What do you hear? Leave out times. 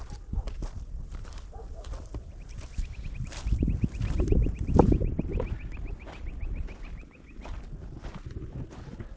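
Footsteps crunching on stony, gravelly ground as people walk across a rocky hillside.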